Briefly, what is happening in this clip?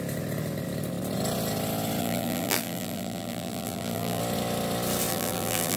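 Backpack brush cutter engine running at high revs while cutting weeds, with frequent short crackles and ticks from the cutting head striking vegetation.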